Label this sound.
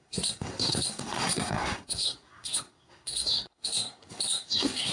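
sound track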